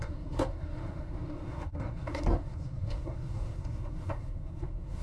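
A cardboard shipping box being slit open with a pocket knife and its flaps pulled back: scattered scrapes, rustles and short knocks of cardboard and knife. The loudest is a sharp knock about two and a half seconds in.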